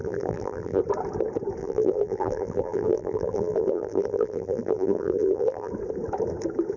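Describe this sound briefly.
Steady, muffled rush of water noise heard by a camera underwater, strongest in the low-middle range.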